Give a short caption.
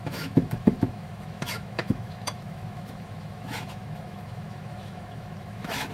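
Kitchen knife chopping onion and garlic on a plastic cutting board: sharp taps, some scattered and some in quick runs.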